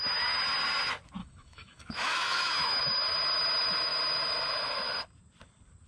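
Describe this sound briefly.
Cordless drill driving a screw into a 2x4 joint, run in four trigger pulls.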